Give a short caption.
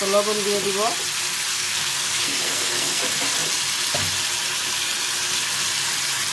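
Sliced tomatoes and onions frying in oil in a pan, a steady sizzle.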